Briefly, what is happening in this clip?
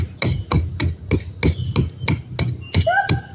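Small knife blade chopping into a durian tree's trunk, cutting out the rotten, blackened bark and wood of a trunk canker.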